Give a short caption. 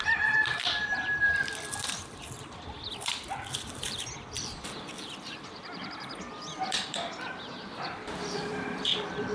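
Kitchen-utensil clicks and taps as garlic is squeezed through a metal garlic press.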